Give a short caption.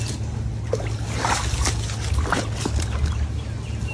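Shallow rocky stream trickling and running steadily, with scattered sharp splashes from paws stepping and digging in the water.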